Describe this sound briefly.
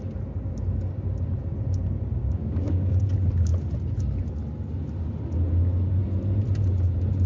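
Inside a moving car: steady low engine and road rumble that swells and eases as it drives, with scattered light clicks and rattles throughout.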